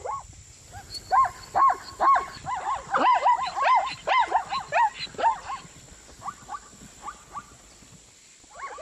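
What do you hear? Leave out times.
Zebras barking.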